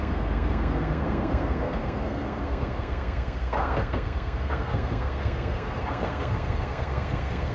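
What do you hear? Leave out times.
Diesel trains at a station: a steady low diesel engine hum.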